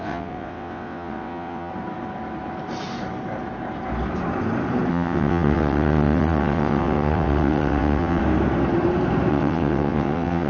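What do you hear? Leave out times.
Cabin sound of a Mitsubishi Fuso Aero Star 2PG-MP38FK city bus. A steady hum with a few high steady tones runs while the bus stands.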